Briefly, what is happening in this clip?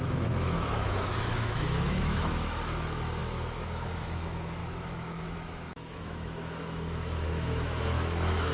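Cars driving past on a street, the engine rumble and tyre noise of each swelling and fading as it goes by.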